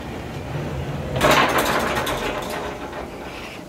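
Metal drawer slides rolling and rattling as a tall pull-out rod cabinet is pulled open. The sound starts about one and a half seconds in, is loudest at its start and lasts about two seconds.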